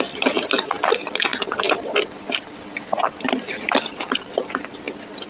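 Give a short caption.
Close-miked wet chewing and mouth smacking of creamy macaroni and cheese, with irregular sharp clicks and smacks.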